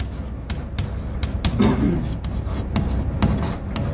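Chalk writing on a chalkboard: faint, irregular taps and scratches of the chalk as a word is written out.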